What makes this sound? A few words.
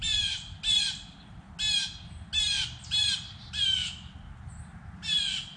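bird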